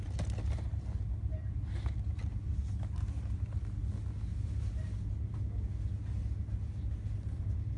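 Steady low rumble, with a few light taps and knocks of cardboard snack boxes being handled, the sharpest just after the start.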